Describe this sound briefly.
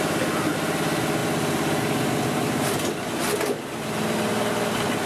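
Brand-new GM Performance HO 350 small-block V8 with a Holley 670 cfm double-pumper carburettor idling on one of its first runs, still being tuned.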